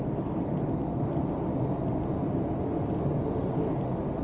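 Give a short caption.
Steady road and engine noise inside a moving car's cabin at cruising speed.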